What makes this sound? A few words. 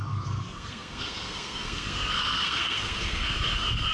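frog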